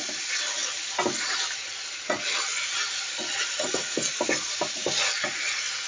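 Tofu and mushrooms in oyster sauce sizzling in a nonstick frying pan while a wooden spatula stirs them. Scattered light knocks of the spatula against the pan, most of them in the second half.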